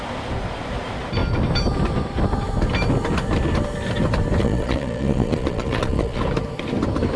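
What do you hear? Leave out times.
Sailboat cockpit winch clicking rapidly as a line is winched in, over heavy wind rumble on the microphone.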